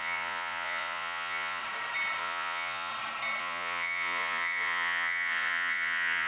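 HO scale model freight train running on layout track, its running noise getting louder about three and a half seconds in as the locomotives come close. A high two-note beep repeats about twice a second throughout.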